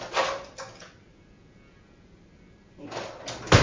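Someone rummaging for a screwdriver: a short clatter, a quiet pause, then more rummaging that ends in one loud, heavy thump near the end.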